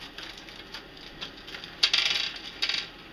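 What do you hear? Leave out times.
Plastic hardware packet crinkling and being handled, with small metal hex bolts clicking as they spill onto a desk panel.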